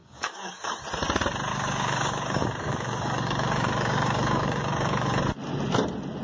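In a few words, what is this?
lawn mower engine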